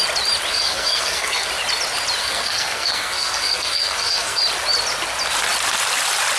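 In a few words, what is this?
river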